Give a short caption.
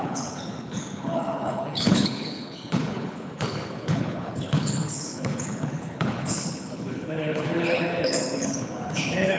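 Basketball bouncing on a hardwood gym floor during play, with short high squeaks of sneakers and players' voices calling out.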